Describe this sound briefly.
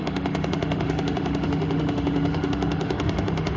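Heavy dump truck's diesel engine, its exhaust a loud, steady stream of rapid, evenly spaced pulses over a steady low tone.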